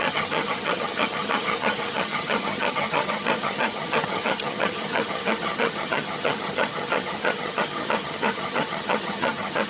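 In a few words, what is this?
dog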